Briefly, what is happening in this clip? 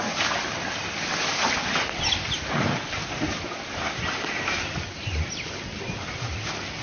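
African elephants moving in a mud wallow, with scattered soft splashes, squelches and low thuds.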